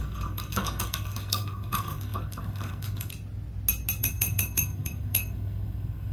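Ice cubes clinking against a glass as a chopstick stirs a mojito. A quick run of light clicks is followed, about three and a half to five and a half seconds in, by a handful of sharper, ringing clinks.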